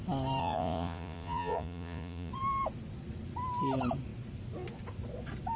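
Domestic turkeys, a hen with her week-old poults, calling: a string of short whistled calls near one pitch, spaced about a second apart, with one call about three and a half seconds in that falls steeply in pitch.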